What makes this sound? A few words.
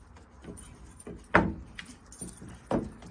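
wooden plank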